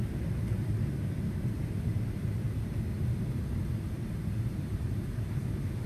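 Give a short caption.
Steady low rumble of an airliner cabin in flight on approach.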